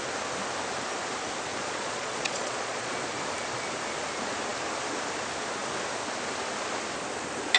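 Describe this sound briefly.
Steady rushing of flowing water.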